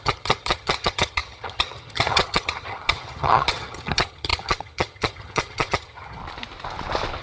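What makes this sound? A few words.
paintball marker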